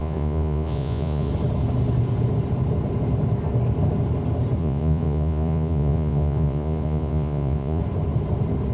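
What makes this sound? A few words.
bus engine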